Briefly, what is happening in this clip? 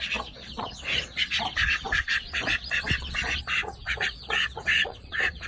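Domestic ducks quacking in many short, quick calls as they come out of their brick shelter.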